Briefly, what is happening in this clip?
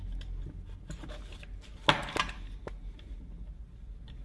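Metal hand tools clinking and knocking against a chainsaw's clutch as a homemade welded-nut wrench is fitted and turned to loosen the clutch.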